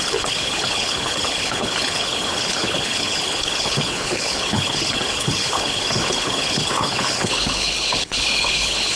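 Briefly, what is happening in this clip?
Night ambience of insects trilling steadily in long stretches with short breaks, and frogs croaking, with scattered small clicks and rustles throughout.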